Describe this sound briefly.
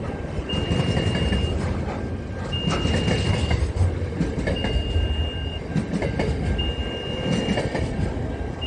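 Container freight train passing close by, its wheels rumbling and clattering over the rails. Over it.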